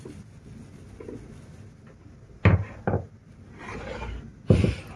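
Kitchen handling sounds as a plastic bag of shredded coconut is shaken over a glass baking dish: a few sharp knocks about two and a half seconds in and again near the end, with a soft rustle between them.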